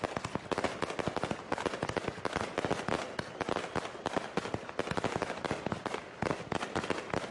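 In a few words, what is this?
fireworks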